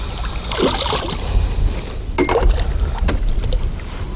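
Largemouth bass splashing at the surface beside a boat while being played on the line: a few short splashes over a low wind rumble on the microphone.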